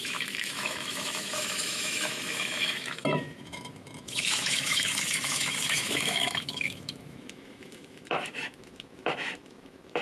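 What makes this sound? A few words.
pouring liquid, knife chopping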